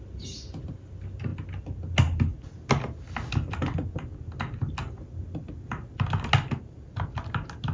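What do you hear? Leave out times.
Typing on a compact white mechanical keyboard: irregular clacking keystrokes, sometimes in quick runs, sometimes with short pauses.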